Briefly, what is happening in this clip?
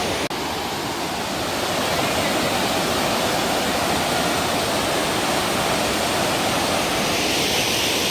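Steady rushing hiss of falling rain, with no clear single events.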